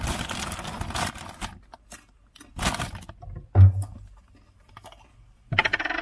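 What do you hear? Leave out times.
Snacks being taken out of an open refrigerator.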